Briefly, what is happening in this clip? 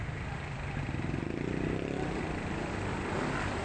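Steady rumble of slow, heavy road traffic: jeepney, van and motorcycle engines idling and pulling away.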